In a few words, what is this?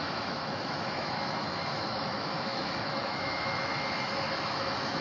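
jet engine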